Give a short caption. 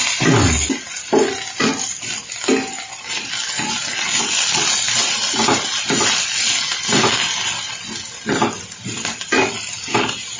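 Chopped onion and garlic sizzling in hot oil in a stainless steel frying pan while a wooden spatula stirs them, scraping and knocking against the pan many times.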